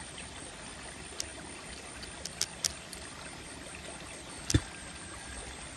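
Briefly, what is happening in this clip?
Shallow rocky stream trickling faintly and steadily.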